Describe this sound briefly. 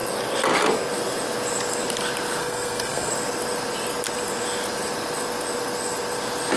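Clicks and snaps of hand tools on wire.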